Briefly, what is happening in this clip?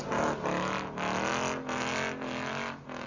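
A car's engine revving hard.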